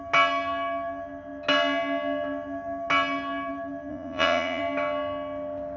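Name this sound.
church bell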